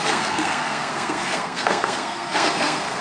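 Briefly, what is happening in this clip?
Small automated side-loader garbage truck running while its hydraulic arm picks up a wheeled trash cart and empties it into the hopper, with several clanks and knocks as the cart is handled.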